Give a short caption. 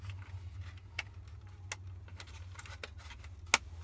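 Plastic clicks and knocks from handling a car's rear AC vent trim panel and pushing its wiring connector onto the bottom of the vent, with a few sharp ticks.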